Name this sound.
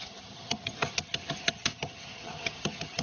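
knocking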